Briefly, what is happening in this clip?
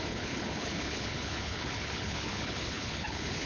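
Steady rush of wind and surf.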